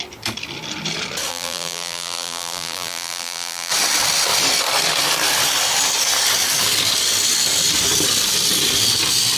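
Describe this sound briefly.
A few sharp plastic clicks as a battery-powered Plarail toy fire engine is set on its plastic track.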